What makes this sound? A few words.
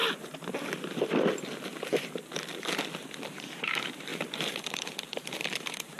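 bag zipper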